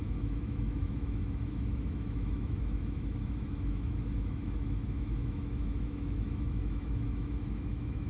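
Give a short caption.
Boeing 737-900ER cabin noise on final approach: a steady rush of airflow and CFM56-7B engine noise heard from inside the cabin, with a constant low hum.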